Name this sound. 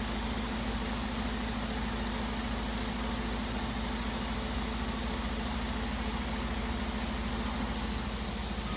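fire engine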